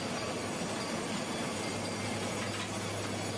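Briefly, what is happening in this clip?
Sawmill machinery running steadily: a constant low hum under an even rushing noise.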